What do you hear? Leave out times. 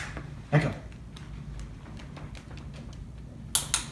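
Dog-training clicker.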